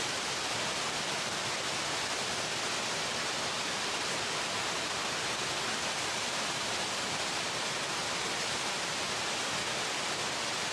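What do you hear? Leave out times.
Loud, steady rush of a waterfall close by, spray and falling water pounding onto the rocks at its base.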